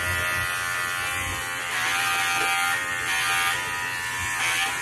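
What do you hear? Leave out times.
Cordless Arco pet clipper buzzing steadily as it clips a standard poodle's coat.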